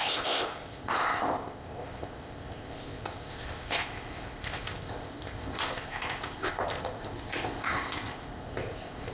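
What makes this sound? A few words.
spray can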